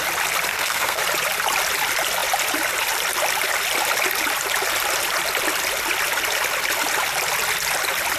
Chaumont-Gistoux, Belgique - The Train river
The train river, a small stream in the wood, recorded in a very bucolic landscape.